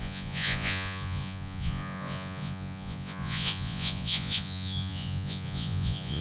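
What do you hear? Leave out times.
Light metallic clicks and taps of brake pads and their spring clips being handled and seated by hand in a 2012 Toyota Camry's caliper bracket.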